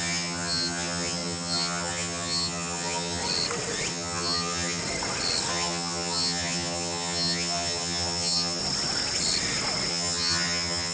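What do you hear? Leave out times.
Insects, most likely crickets, trilling steadily.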